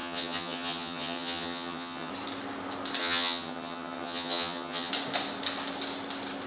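Small dogs' claws clicking irregularly on a hardwood floor as they walk and mill about, with two louder scuffles about three and a half and four and a half seconds in.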